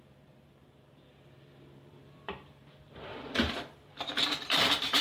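Spoon scraping and knocking against a small glass jar as thick pepper paste is spooned in. A single click about halfway through, then a run of scraping and clattering in the last two seconds, loudest near the end.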